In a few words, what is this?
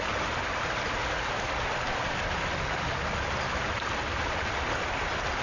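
flowing water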